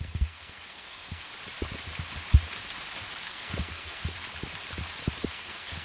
Parc Saint Nicolas, Angers, France - (589 ORTF) Waterfall
Recording of a waterfall. From some perspective, this could be perceived as a "broken recording", but I guess this is exactly the situation, where unwanted elements sound quite interesting and fit pretty well. The recorder was placed too close to the waterfall, thus big droplets from splashes were hitting its boxing.
Recorded with Sony PCM D100